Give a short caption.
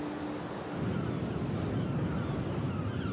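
Sea surf and wind noise, cut abruptly into several short stretches.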